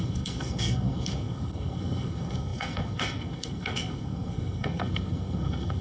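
A handful of light clicks and knocks from a hand working among the plastic and metal parts inside a portable inverter generator's housing, the sharpest about halfway through, over a faint low steady hum.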